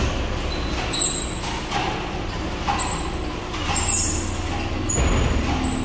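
Car service-station noise: a steady low hum broken by about six short hissing bursts.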